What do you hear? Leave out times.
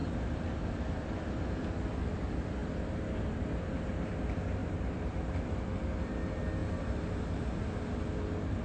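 Concrete mixer truck's diesel engine running steadily, a constant rumble with a few steady hum tones over it.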